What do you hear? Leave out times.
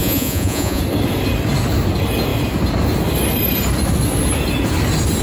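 Double-stack intermodal freight train's well cars rolling past at speed, steel wheels rumbling and clattering steadily over the rails.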